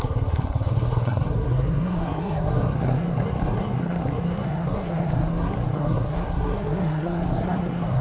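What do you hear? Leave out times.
Honda FourTrax Foreman ATV's single-cylinder engine riding along a dirt road. It is quieter.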